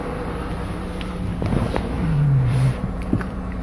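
Infiniti Q50's 3.0-litre twin-turbo V6 idling after a remote start, a steady low hum heard from inside the cabin.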